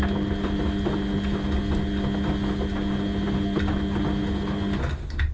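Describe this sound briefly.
Beko WX84243OW front-loading washing machine in its wash phase, the drum turning a wet load with a steady motor hum.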